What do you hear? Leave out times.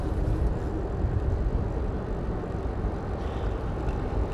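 Wind rumbling on the microphone of a bike-mounted camera while cycling, over steady street and traffic noise.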